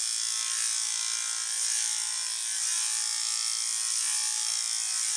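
Electric dog-grooming clipper fitted with a guard comb, running steadily as it is pushed through a dog's fluffed coat, with an even motor buzz and hiss.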